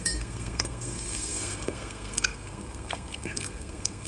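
Close-up chewing of a soft Barni sponge-cake bear, with small wet mouth clicks. A bite into it comes near the end.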